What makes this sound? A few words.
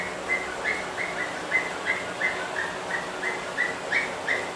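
lorikeet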